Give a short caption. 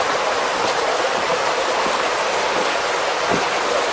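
Steady rushing of running water, an even hiss with a few faint ticks.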